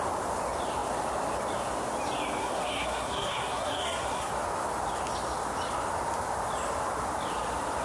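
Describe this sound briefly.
Outdoor ambience: clusters of rapid, high chirping calls from small animals repeating throughout, over a steady low background noise.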